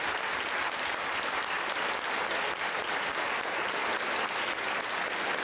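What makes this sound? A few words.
applause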